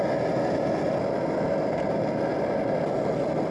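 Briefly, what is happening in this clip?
Small clicks and scrapes as a soup can's ring-pull lid is opened and handled.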